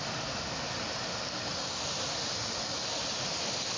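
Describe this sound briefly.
Heavy rainstorm, a steady hiss of pouring rain.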